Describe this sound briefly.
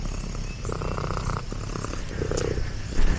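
Domestic orange tabby cat purring close to the microphone, in an even rhythm of breaths.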